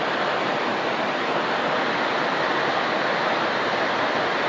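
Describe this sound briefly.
Waterfall rushing, a steady, unbroken roar of falling water.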